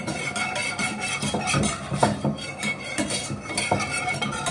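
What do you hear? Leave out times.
Wire whisk scraping and clinking against a stainless steel pan in quick, irregular strokes, stirring flour into melted butter to cook a roux.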